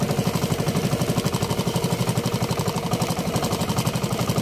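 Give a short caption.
Small outrigger fishing boat's engine running steadily under way, a fast even beat.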